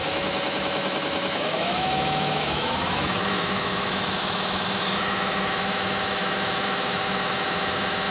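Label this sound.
belt grinder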